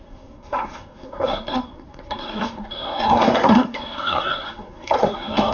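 Honda HRC216 lawn mower engine pull-started, catching about two seconds in and running steadily. It is being checked for the shaking and rattling of its metal recoil cover, whose worn mounting holes have been built up with welded washers.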